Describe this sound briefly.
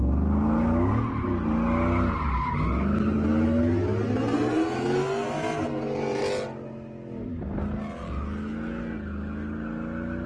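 Car engine revving up and down again and again with tires squealing: a car spinning donuts, its rear tires burning into smoke.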